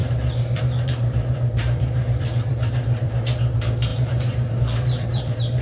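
Close eating sounds: lip smacks, sucking and small sharp clicks and crackles as cooked shrimp are peeled by hand and eaten, over a steady low hum.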